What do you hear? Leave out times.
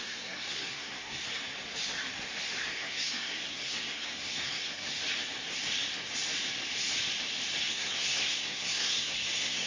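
East African Railways class 59 Garratt steam locomotive working a train past, its exhaust coming as a steady, even chuffing over a constant hiss of steam.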